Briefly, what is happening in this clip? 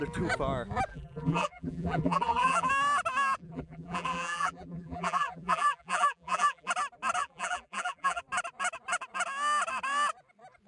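Canada geese honking.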